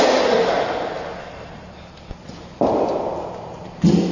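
Sharp cracks of cricket ball and bat in indoor nets, from a bowling machine session: one at the start and another about three seconds in, each dying away slowly in the hall's echo, with a small tap between them and a louder knock near the end.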